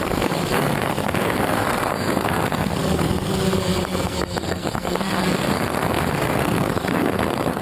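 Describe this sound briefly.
DJI Phantom quadcopter's motors and propellers running in flight, heard through the onboard camera's microphone along with rushing air.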